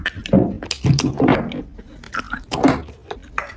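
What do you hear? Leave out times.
Close-miked wet crunching and chewing as someone bites into and eats a juicy red plum, a dense run of irregular crackles and smacks with a few short pauses.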